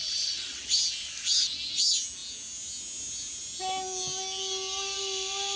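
Cicadas calling: a few pulsing bursts of high buzz about half a second in, swelling into a loud continuous high-pitched drone that stops near the end. From about three and a half seconds in, a person holds a steady sung 'wee-yong' note under it, imitating the cicada.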